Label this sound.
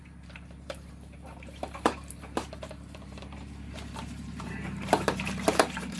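spray bottle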